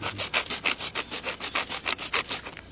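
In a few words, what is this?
hand tool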